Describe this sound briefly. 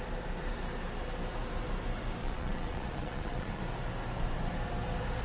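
Schwarze A7 Tornado street sweeper truck running: a steady low engine idle.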